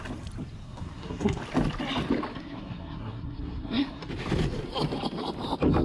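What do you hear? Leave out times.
Wind rumbling on the microphone and water around a kayak while a bass is reeled in and lifted aboard, with a couple of sharp knocks late on.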